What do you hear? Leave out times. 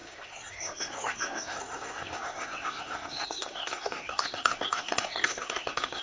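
Metal spoon scraping and clinking against the inside of a ceramic mug as a thick cake batter is stirred. Small birds chirp repeatedly in the background, in short bursts of high notes.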